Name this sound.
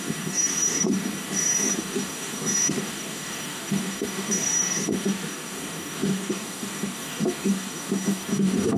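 multimeter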